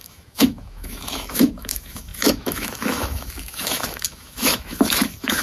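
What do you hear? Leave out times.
Hands squeezing, folding and pressing a large ball of thick, glossy slime mixed with makeup and glitter, giving a stream of short, irregular crackles and pops as trapped air bursts.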